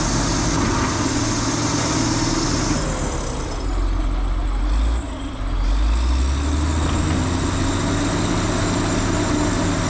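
Heavy diesel engines of trucks or earthmoving machines running, with a short dip in level and a change in the engine note about five seconds in.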